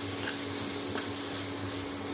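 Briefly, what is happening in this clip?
A spatula stirring and scraping potato masala in a pan, with a few light clicks against the pan, over a steady hum from the induction cooktop.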